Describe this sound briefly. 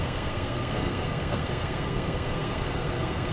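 Steady cockpit noise of an Airbus A320 standing with both engines idling: a low rumble and air-conditioning hiss with several constant high tones.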